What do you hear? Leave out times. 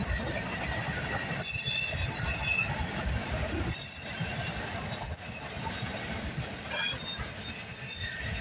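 Freight cars of a Union Pacific manifest train rolling past, a steady rumble of steel wheels on rail with occasional knocks.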